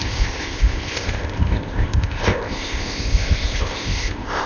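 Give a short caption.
Cannondale Scalpel-Si full-suspension mountain bike rolling fast down a rough dirt trail: steady tyre noise over the loose surface, sharp clicks and knocks from the bike rattling over bumps, and a heavy wind rumble on the microphone.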